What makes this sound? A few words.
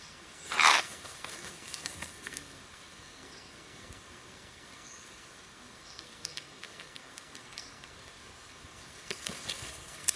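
crow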